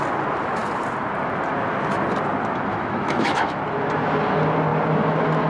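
Steady road traffic noise, with a car engine pulling away and rising in pitch over the last second or two. A brief clatter of clicks comes about three seconds in.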